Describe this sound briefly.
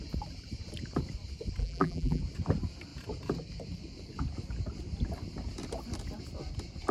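Water lapping and splashing against the side of a bass boat, over a low steady rumble, with scattered small knocks and splashes.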